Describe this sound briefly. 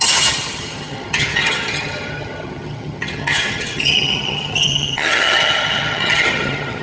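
Steel swords and a metal buckler clashing in sword-and-buckler sparring: a series of sharp metallic hits with ringing, some in quick pairs.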